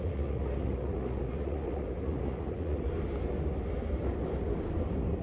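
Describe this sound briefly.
Interior of a Seoul Metro Line 2 subway car running on its track: a loud, steady rumble of wheels and car body, with a faint high whine that comes and goes.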